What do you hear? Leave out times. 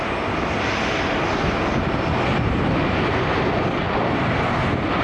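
Boeing 767-300's twin jet engines at takeoff thrust through the takeoff roll and climb-out: a steady loud roar.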